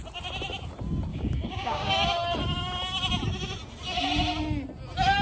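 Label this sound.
goat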